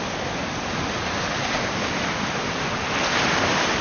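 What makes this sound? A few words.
ocean waves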